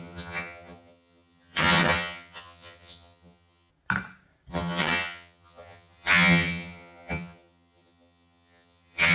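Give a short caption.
Hammer blows on a ball-peen hammer held as a punch against a metal disc on a steel workbench, pressing an indentation into a walking-beam cap.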